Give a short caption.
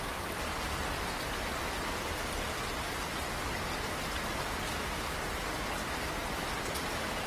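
Steady rain falling, an even hiss of drops that holds unchanged throughout.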